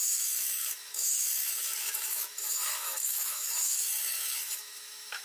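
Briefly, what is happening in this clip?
A Beaver hollowing tool's large round cutter scraping out the inside of a wood bowl spinning on a lathe: a loud, rough rush of cutting, broken by short gaps as the tool comes off the wood.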